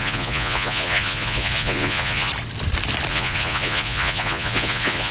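Thin arcing jets of water spraying and spattering steadily onto a concrete pool deck.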